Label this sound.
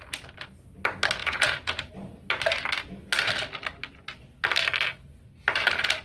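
wooden blocks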